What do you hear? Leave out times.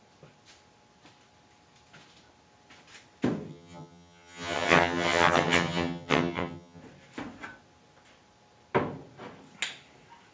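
Steel truck-bed cross-sill channels being set down and slid across the bed's corrugated steel floor: a few knocks.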